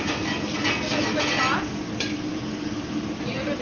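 Thick garlic-chili sauce sizzling in a hot pan as it is stirred, a utensil scraping and clinking against the pan, with one sharp clink about two seconds in.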